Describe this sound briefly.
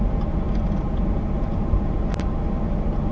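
Steady low rumble inside a parked car's cabin, with a few faint clicks.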